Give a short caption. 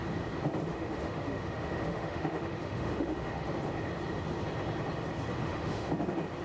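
JR Kyushu 813 series electric train running steadily along the track, heard from behind the driver's cab: continuous running noise of wheels on rail, with a faint steady high whine.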